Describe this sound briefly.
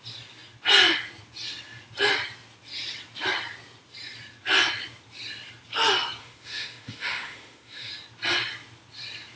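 A woman's heavy breathing during a dumbbell lunge-and-kick exercise.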